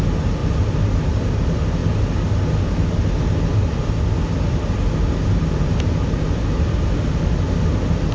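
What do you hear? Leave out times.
Steady road and engine noise inside a moving car's cabin: a low rumble with a faint hum.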